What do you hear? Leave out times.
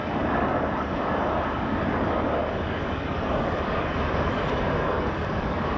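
Twin-engined jet airliner's engines at high power on the runway.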